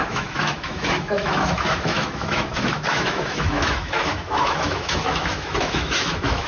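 Irregular scuffs and knocks of footsteps and handling while a rescued dog is carried down a bare concrete stairwell, with a few faint animal cries.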